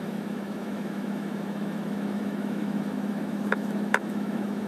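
Steady low hum with an even hiss, and three short sharp clicks or taps in the last second and a half.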